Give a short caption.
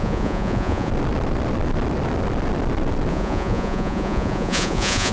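Steady, loud rushing noise with no clear pitch, the in-flight audio of an RC Carbon Cub S2's analog FPV feed.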